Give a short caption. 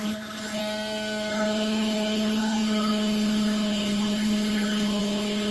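Small corded handheld power saw running steadily as it cuts through drywall sheets.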